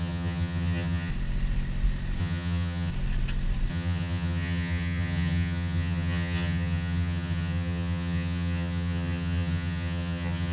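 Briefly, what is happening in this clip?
Compact tractor's engine running steadily while pulling a flail mower.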